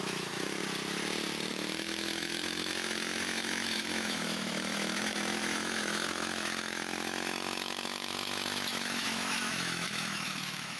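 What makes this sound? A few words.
go-kart engine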